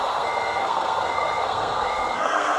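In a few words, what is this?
model truck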